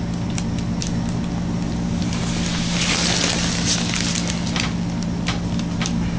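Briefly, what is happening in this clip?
Oiled, plastic-gloved hands kneading bare skin: scattered sticky clicks and squishes.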